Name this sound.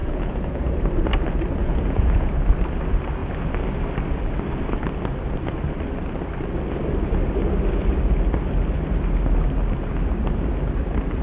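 wind, motorboat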